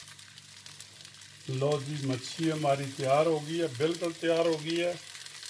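Breaded fish fillets frying in shallow oil in a grill pan, a steady sizzle. A person's voice talks over it from about one and a half seconds in.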